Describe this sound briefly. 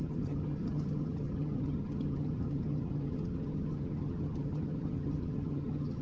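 Steady low roar of an Airbus A321's CFM56 jet engines and airflow, heard from inside the passenger cabin, with a faint steady whine above it.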